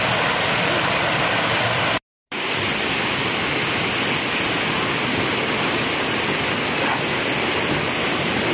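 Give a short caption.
Steady rush of a tall waterfall pouring over rock ledges into its plunge pool.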